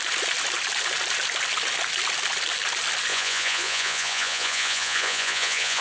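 Water flowing and trickling steadily, a continuous wash of fine splashes at an even level.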